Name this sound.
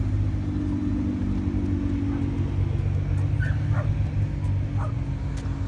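car engine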